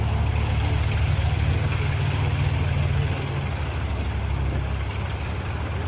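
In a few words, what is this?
aircraft engine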